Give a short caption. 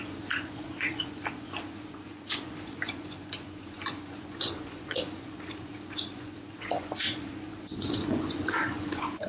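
Close-miked eating sounds: wet chewing, lip smacks and small bites as roasted chicken, biryani and raw onion are eaten by hand.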